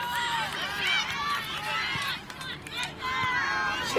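Indistinct voices of soccer players and spectators calling out during play, several short overlapping shouts with no clear words.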